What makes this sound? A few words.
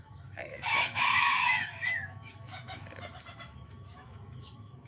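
chicken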